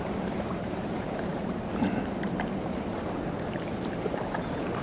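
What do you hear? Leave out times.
Steady rush of tidal sea water flowing and lapping along a stone embankment, with a few faint ticks scattered through it.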